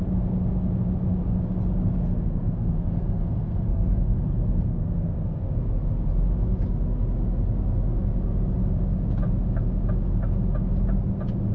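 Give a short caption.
Scania P410 truck's diesel engine running, heard from inside the cab.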